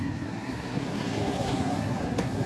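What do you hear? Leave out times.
A motor vehicle passing at low speed, its engine note falling slightly in pitch as it goes by over a low rumble.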